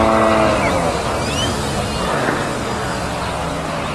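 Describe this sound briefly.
Radio-controlled model airplane's propeller motor running overhead.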